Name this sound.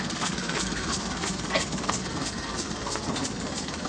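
diesel locomotive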